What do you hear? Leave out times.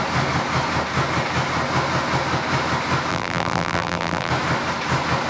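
Yamaha Royal Star Venture motorcycle's 1294 cc V4 engine idling steadily with an even, rapid pulse.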